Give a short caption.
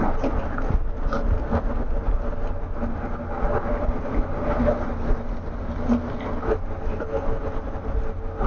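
An e-bike riding along a paved trail: steady wind rumble on the microphone over tyre noise, with a faint steady hum from the motor drive and a few light clicks.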